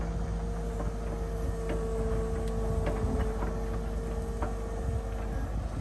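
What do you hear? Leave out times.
Cat 308 compact excavator's diesel engine running steadily.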